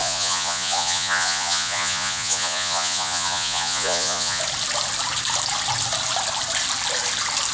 Paris, rue de la villette, fontaine d'intérieur - 36-42 rue de la villette, Paris, fontaine d'intérieur
France, Paris, Fontain, water, hall
Paris, France